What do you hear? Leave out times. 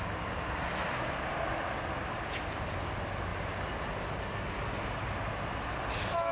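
Diesel freight locomotive approaching and closing in, its engine and wheels making a steady heavy rumble.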